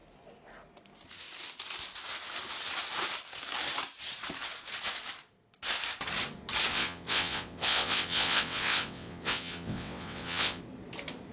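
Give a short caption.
Aluminium foil crinkling and crackling loudly as it is handled and folded.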